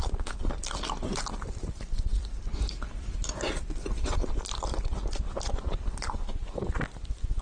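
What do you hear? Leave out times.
Close-miked eating of a chocolate-coated cake.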